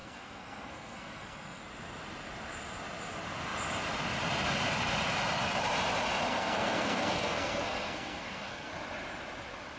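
Class 90 25 kV electric locomotive running light engine past at speed: the rumble of its wheels on the rails and the rush of its passing swell up, are loudest about five and a half seconds in as it goes by, then fade away.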